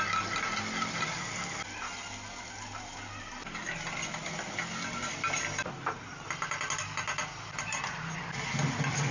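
A metal ladle stirring and scraping chopped onions and capsicum as they sizzle in an aluminium pan on a gas flame. In the second half the ladle knocks against the pan in a quick run of clinks.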